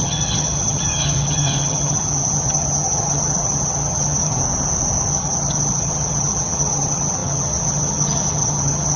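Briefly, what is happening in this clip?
Insect chorus: a steady high-pitched drone over a low background rumble.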